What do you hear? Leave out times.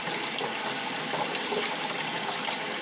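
Kitchen faucet running a steady stream of water into a glass packed with ice, held in a metal sink, with a few light clinks.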